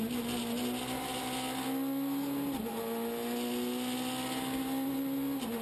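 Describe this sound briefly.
Citroën C2 rally car's engine heard from inside the cabin, pulling hard.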